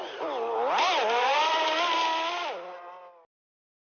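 Sports car engine revving hard: a quick blip up and down about a second in, then held high and climbing slightly, before the revs drop and the sound fades out near the end.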